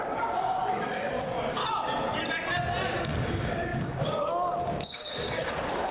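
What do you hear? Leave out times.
Voices of players and spectators calling out during a basketball game in a large gym, overlapping throughout, with a basketball bouncing on the hardwood floor now and then.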